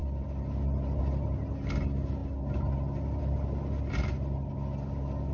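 Motor yacht's engines running steadily under way, with two short splashes as the hull meets the swell, about one and a half and three and a half seconds in.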